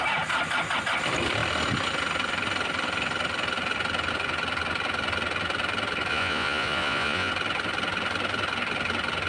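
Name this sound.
car engine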